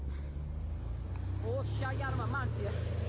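A motor vehicle's engine running close by in street traffic as a low, steady hum that grows slightly louder. A woman's voice speaks briefly about halfway through.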